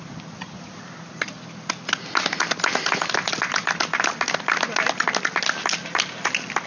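A small group of people clapping: a single clap about one and a half seconds in, then a run of separate, distinct claps that thins out and stops near the end.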